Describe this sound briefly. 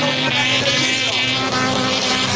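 Several four-cylinder stock car engines racing together, their pitch rising and falling over and over as the cars accelerate and lift through the corners.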